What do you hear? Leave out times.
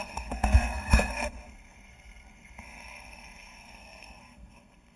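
Radio-controlled rock crawlers driving over rocks: a faint electric motor and gear whine with tyres scraping and grinding on rock.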